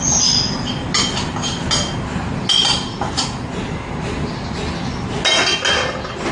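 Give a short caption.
Metal spoon clinking and scraping against a bowl and a wok as ingredients are scraped in.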